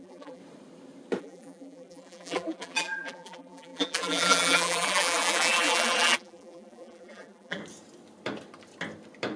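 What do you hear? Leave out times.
A wire whisk clicking and scraping against a steel saucepan as chocolate is stirred into hot cream.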